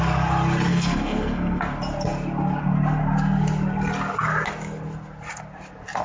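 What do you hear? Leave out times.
Metal tools clinking and knocking.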